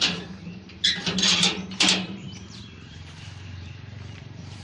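Rusty iron barrel bolt on a wrought-iron gate being slid open: a quick series of metallic scrapes and clanks over the first two seconds.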